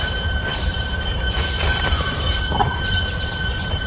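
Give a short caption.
Insects droning in the forest: a steady, high-pitched shrill tone that holds one pitch throughout.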